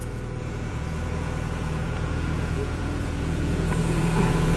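Steady low mechanical hum with a rumble, gradually growing louder.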